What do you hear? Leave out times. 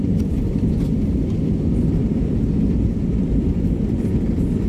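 Cabin noise of an Airbus A320-family airliner rolling along the runway after landing: a steady, loud low rumble of wheels and engines heard from inside the cabin.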